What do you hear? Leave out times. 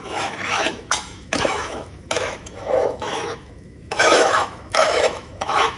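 Metal spoon stirring and scraping gari (cassava flakes) around a metal pot as they swell in hot water into a stiff dough.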